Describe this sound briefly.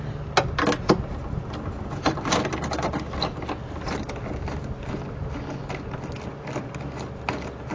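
Socket wrench turning the 11mm bolts of a truck's side-mirror mount inside the door.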